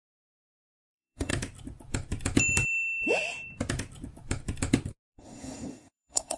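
Rapid clicking of laptop keyboard typing that starts about a second in, with a bright bell-like chime partway through.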